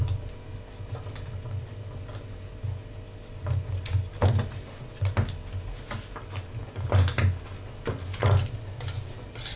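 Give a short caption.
Knocks, clinks and scrapes of a round metal cake tin on a marble worktop as pastry dough is pressed into it by hand.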